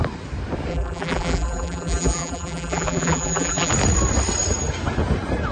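Canadian Pacific Holiday Train's freight cars rolling past close by: a steady low rumble with sharp wheel clacks every second or so and brief, thin wheel squeals.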